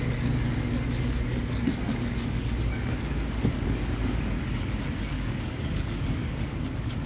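A coin scratching the coating off a scratch-off lottery ticket in quick, repeated short strokes, over a steady low rumble.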